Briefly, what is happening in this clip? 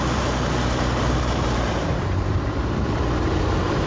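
JCB 3DX backhoe loader's diesel engine running as the front loader bucket works soil.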